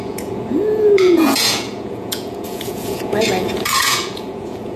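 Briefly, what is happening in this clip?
Metal spoon and fork clinking and scraping on a plate while eating, in many sharp irregular clicks over a steady low hum.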